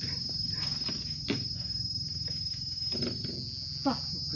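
Insects chirring steadily in one high, unbroken tone. About one and a half seconds in there is a single sharp knock, and a shorter, softer sound near the end.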